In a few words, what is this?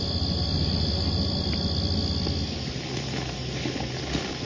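insects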